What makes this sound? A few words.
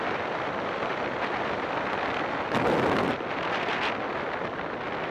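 wind noise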